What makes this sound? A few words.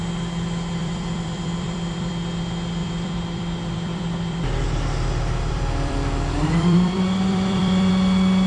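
crane engine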